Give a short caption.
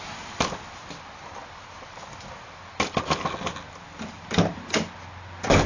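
A 1995 Dodge Ram pickup's door being worked by its newly installed outside door handle as a test. There is a series of handle and latch clicks with heavier door knocks.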